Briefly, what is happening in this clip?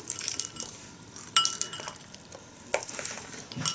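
Babies' hands rummaging in a bowl of puffed shrimp snack sticks.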